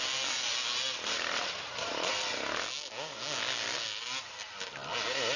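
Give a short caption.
Two-stroke enduro dirt bikes revving hard, the engine note rising and falling again and again.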